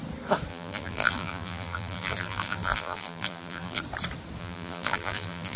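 Bulldog puppy splashing and biting at the water in a shallow plastic tub: an irregular run of small splashes and wet clicks.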